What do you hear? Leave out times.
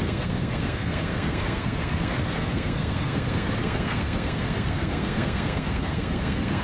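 Wind and road noise on an action camera mounted outside a moving car: a loud, steady low rumble of air buffeting the microphone, with tyre and road noise.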